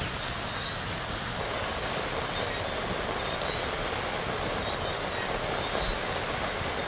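Steady hiss of water noise, with a short rising call at the very start; the hiss cuts off abruptly near the end.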